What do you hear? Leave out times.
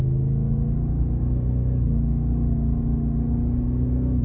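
2023 Ford Raptor R's supercharged 5.2-litre V8 pulling under light throttle (about 25%) with an S&B aftermarket intake fitted.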